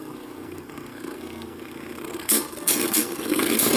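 Two Beyblade Burst tops, Obelisk Odin TX and Holy Horusid UC, spinning in a plastic stadium with a steady whir. From about two and a half seconds in they clash in several sharp clacks, then rattle louder against each other near the end.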